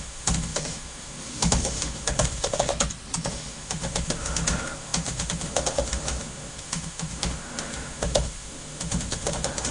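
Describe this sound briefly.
Typing on a computer keyboard: faint, irregular runs of key clicks in quick flurries with brief pauses between words.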